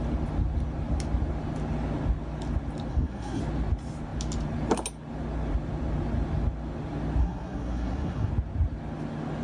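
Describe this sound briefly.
Steady low rumbling hum with a constant drone, from a machine or fan running in the room, with a few sharp small clicks and taps as tiny plastic model parts are handled and fitted.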